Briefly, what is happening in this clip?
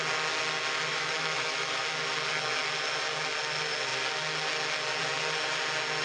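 Steady drone of a multirotor octocopter's electric motors and propellers in flight, heard from on board the aircraft: a dense whine of many even tones that holds the same pitch and level throughout.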